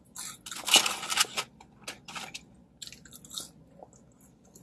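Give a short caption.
Close-up chewing of a burger with mouth sounds, broken by irregular short crunchy, crackling bursts.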